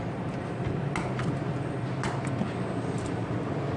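Two sharp clicks about a second apart as the metal press-stud snaps on the two leather straps of a leather-covered cigar humidor case are pulled open, over a low steady hum.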